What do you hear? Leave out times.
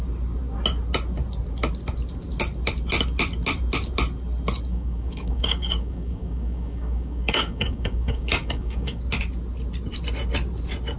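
Metal chopsticks clicking together and tapping a ceramic plate and sauce dish while breaking apart and picking up pieces of tofu.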